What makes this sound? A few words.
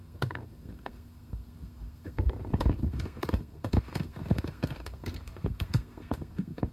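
handling noise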